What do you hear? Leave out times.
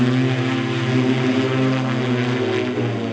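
Opener BlackFly eVTOL's eight electric motor-driven propellers in flight overhead, a steady multi-tone propeller hum.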